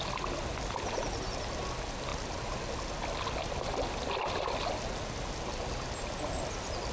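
Hooked salmon trout splashing at the surface of a pond while being played toward the landing net, the splashing loudest about three and a half to four and a half seconds in.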